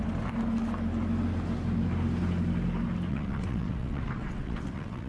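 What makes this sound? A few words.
car engine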